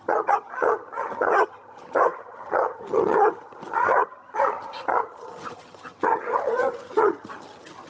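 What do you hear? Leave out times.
Dogs barking and yipping at play in rapid, repeated short bursts.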